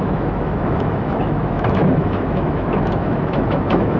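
Sentinel 0-6-0 diesel shunter's engine running under load close by, with a steady low rumble of the slowly moving train and scattered light clicks and rattles.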